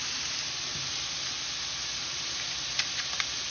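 Vegetables sizzling steadily while frying in a pan, with a few faint clicks a little after two and a half seconds in.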